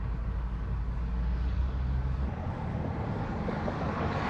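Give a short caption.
Highway traffic passing close by: pickup trucks, one towing a large trailer, and cars drive past with engine and tyre noise that swells and fades with each vehicle.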